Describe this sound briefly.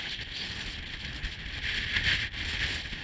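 Strong gusting wind of about 46 mph buffeting the microphone, a loud steady hiss over a low rumble.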